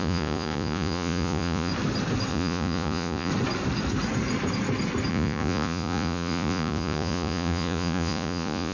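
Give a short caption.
Jaw crusher running and crushing rock: a steady rumble packed with rapid knocks and cracks.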